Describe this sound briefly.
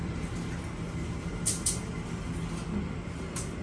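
Steady low hum and room noise while food is served by hand from a plastic bowl onto a plastic-covered table.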